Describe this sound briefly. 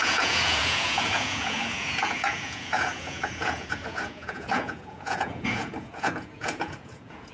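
Irregular metal clicks, taps and scrapes as a nut is fitted onto a bolt through a door hinge on a thin aluminium frame.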